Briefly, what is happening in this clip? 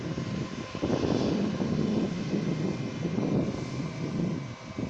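Bangkok Airways twin-engine jet airliner taxiing, its turbofan engines running at low taxi power.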